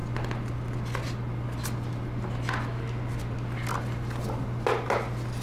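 Indoor room tone: a steady low hum with scattered light clicks and taps, and two sharper clicks in quick succession about four and a half seconds in.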